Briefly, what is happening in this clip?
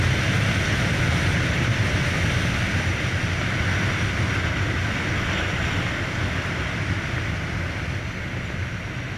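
Wind rushing over the microphone of a rider on a Volta BCN Sport electric motorcycle at road speed, mixed with road noise.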